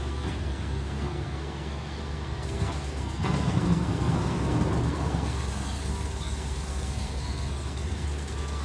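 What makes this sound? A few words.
telehandler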